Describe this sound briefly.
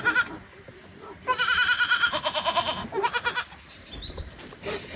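Baby goat (kid) bleating loudly for its mother.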